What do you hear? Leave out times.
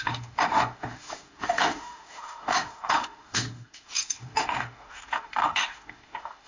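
Metal wrench clinking and scraping on a brass push-valve fitting as the threaded adapter is tightened: an irregular string of sharp metallic clicks and clinks, some ringing briefly.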